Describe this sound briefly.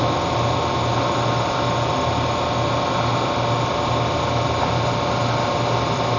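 Steady electrical hum and hiss, with several faint steady tones.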